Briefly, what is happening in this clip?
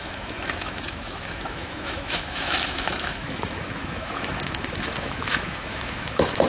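Handling sounds of cooking at an outdoor wood fire: rustling, with scattered sharp clicks and knocks.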